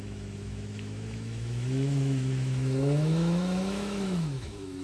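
An off-road 4x4's engine revs, its pitch climbing steadily for about two seconds and then dropping away sharply near the end. Under it, another engine idles steadily.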